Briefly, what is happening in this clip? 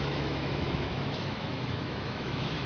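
Road traffic: a steady rumble of passing vehicles.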